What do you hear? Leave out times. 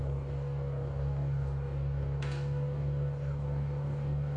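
BMW G80 M3's S58 twin-turbo straight-six idling steadily through an aftermarket exhaust with its valves closed.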